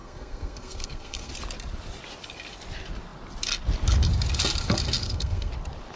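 Light clicks and metallic clinks of a feeder rod and its tackle being handled. Wind buffets the microphone for a second or two past the middle.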